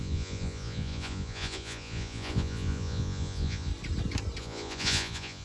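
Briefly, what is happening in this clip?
Handling noise of a chained baby macaque wriggling in a hand on a bamboo-slat platform: rubbing and bumping with scattered light clicks and a rattling metal chain.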